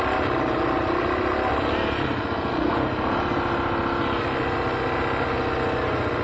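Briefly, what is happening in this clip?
Dirt bike engine running, its revs rising and falling again and again as it is worked over rock ledges.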